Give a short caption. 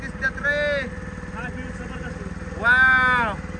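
A small motorboat's engine running steadily as the boat moves across open water, with voices briefly calling out over it a few times.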